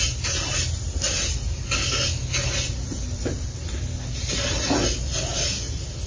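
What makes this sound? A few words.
spray can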